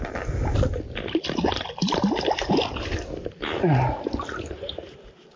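River water splashing and sloshing around a landing net as a hooked trout is netted: irregular splashes and gurgles that die away near the end.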